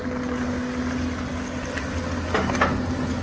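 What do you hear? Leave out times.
Crawler excavator's diesel engine running under load, with the steel bucket scraping and knocking against rock and rubble: a series of loud clanks and crunches of stone over the steady engine note.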